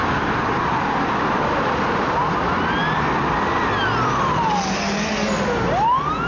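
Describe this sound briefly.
Steady traffic on a busy multi-lane city road: engines and tyres of passing cars and trucks.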